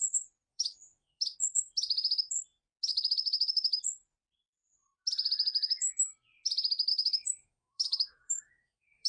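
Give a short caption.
Van Hasselt's sunbird (kolibri ninja) singing.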